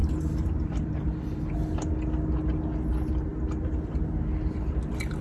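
Steady low hum of a car cabin, with faint chewing and small clicks of someone eating pizza.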